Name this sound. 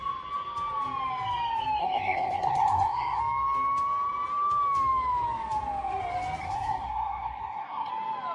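siren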